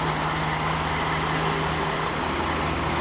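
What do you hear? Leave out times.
Fire engine's diesel engine running close by as the truck manoeuvres, a steady low drone.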